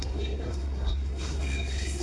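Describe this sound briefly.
Volvo B7TL bus's six-cylinder diesel engine idling steadily, heard from inside the saloon as a constant low hum, with a faint regular high ticking over it.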